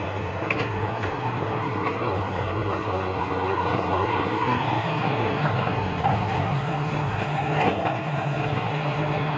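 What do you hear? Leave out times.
XCMG XE370CA hydraulic excavator's diesel engine running steadily under load while the boom and bucket work.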